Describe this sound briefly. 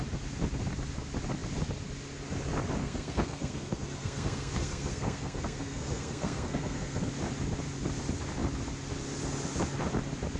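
Motor boat under way: its engine running steadily over the rush of water along the hull, with wind buffeting the microphone.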